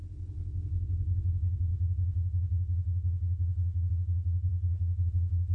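Intro of a Nyahbinghi reggae track: a deep bass tone pulsing rapidly, fading in over the first second and then holding steady.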